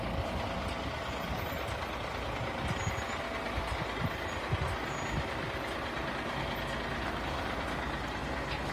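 A 2021 DAF CF 6x2 refuse truck drives slowly past at close range, its diesel engine running steadily under tyre noise.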